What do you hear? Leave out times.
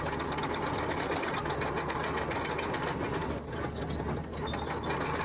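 Heavy machinery running steadily, with a few sharp clanks.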